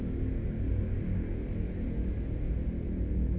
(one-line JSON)
{"title": "Střelecký ostrov, Prague - traffic in a rusty tube", "date": "2012-10-04 12:15:00", "description": "traffic on Most Legií bridge, heard from within a rusty tube on Střelecký ostrov island. recorded during the Sounds of Europe Radio Spaces workshop.\n(SD702, DPA4060)", "latitude": "50.08", "longitude": "14.41", "altitude": "191", "timezone": "Europe/Prague"}